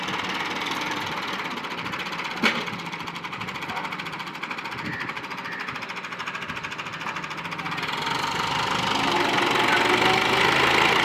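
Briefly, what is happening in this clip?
Farm tractor's diesel engine running with a knocking rhythm.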